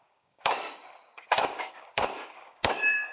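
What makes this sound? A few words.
pistol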